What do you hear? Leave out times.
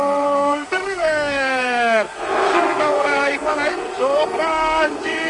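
A television football commentator's goal cry.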